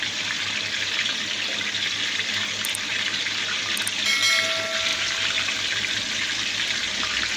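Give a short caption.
Chicken potli pouches deep-frying in hot oil, sizzling with a steady hiss.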